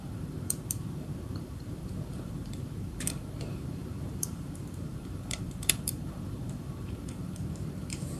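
A handful of sharp, scattered plastic clicks as the joints and panels of a Masterpiece MP-39 Sunstreaker Transformers figure are moved and snapped into place by hand during its transformation, the loudest about two-thirds of the way through, over a faint steady low rumble.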